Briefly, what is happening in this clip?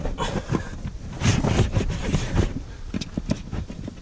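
Wind buffeting the microphone, with irregular knocks and rustles throughout.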